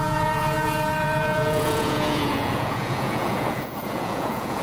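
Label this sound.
train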